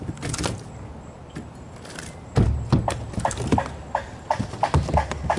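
A landed bass flopping on the boat deck: a run of quick slaps and thumps, about three a second, starting about two seconds in.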